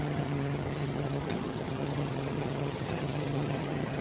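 Tractor engine running steadily under load, driving a thresher that is threshing dry fenugreek plants.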